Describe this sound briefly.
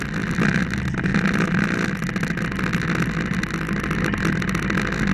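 Motorcycle riding at speed: wind rushing over the handlebar action-camera microphone, mixed with engine and road noise.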